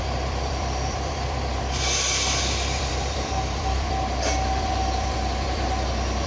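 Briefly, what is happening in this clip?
Diesel railcar's engine idling steadily at the platform.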